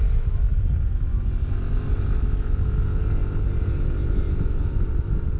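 Yamaha NMAX scooter's single-cylinder engine running steadily while riding, over a heavy low rumble of wind buffeting the microphone.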